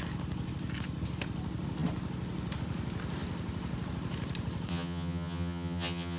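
Wood campfire crackling, with scattered sharp pops, the loudest about five seconds in, over a steady low hum.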